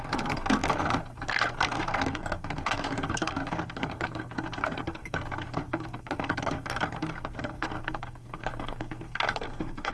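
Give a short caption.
A clear plastic tube filled with water and small red objects, tilted and handled close to the microphone: many irregular clicks and taps against the plastic, with water moving inside.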